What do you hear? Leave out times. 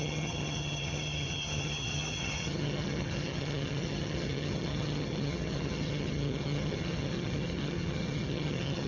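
Jet engines of Su-33 carrier fighters running on deck: a steady, loud rushing noise with high whining tones.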